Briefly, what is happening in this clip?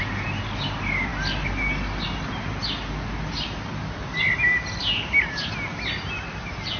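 Small birds chirping and twittering faintly in quick, repeated short notes and little sweeping calls.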